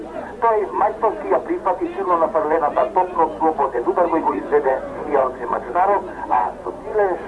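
Speech only: a voice talking without a break, sounding thin like a broadcast.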